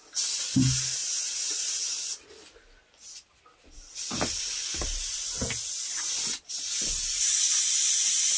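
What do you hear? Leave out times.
Steam hissing out of an aluminium pressure cooker's valve as its pressure is let off.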